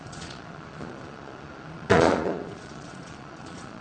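Foil-wrapped trading-card packs crinkling and rustling as they are taken from the box and stacked, with one loud thump about two seconds in.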